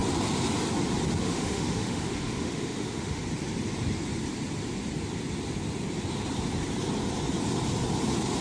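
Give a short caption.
Sea waves breaking and washing up on a sandy beach.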